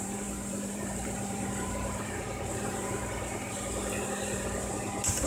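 Turntable motor running with a steady low hum and a faint whir, with a sharp click shortly before the end.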